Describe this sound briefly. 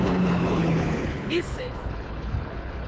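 A car passing close by on the road.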